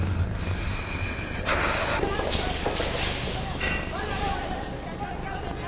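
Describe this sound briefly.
Film soundtrack in the aftermath of a blast: a low rumble dying away.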